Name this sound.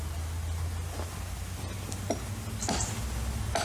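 knocks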